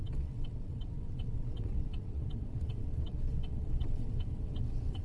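A car's turn-signal indicator ticking steadily at about three clicks a second, with the right indicator on ahead of a right turn. Under it is the low, steady drone of the engine and road noise inside the moving car.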